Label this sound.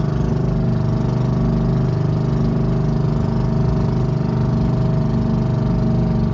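boat engine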